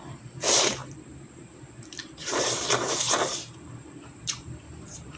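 Slurping soupy instant noodles: a short slurp under a second in, then a longer, louder slurp around the middle, followed by a few small wet mouth clicks of chewing.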